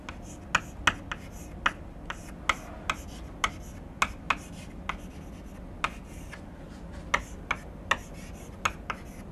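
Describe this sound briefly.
Chalk writing on a blackboard.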